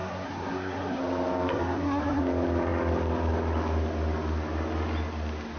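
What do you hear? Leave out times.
Engine drone of a pair of small aerobatic propeller planes flying overhead, with a pulsing low hum.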